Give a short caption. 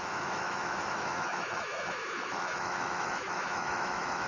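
Challenger II ultralight's engine and propeller running steadily in flight, with air rushing past the wing.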